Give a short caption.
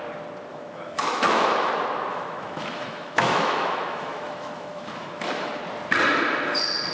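Squash ball hits echoing in a squash court.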